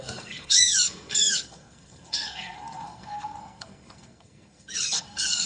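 Hungry nestling birds begging: four short, high-pitched chirps, each rising then falling in pitch, in two pairs, one pair about a second in and the other near the end.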